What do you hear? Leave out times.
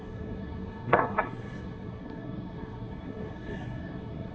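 A drinking glass set down on a table.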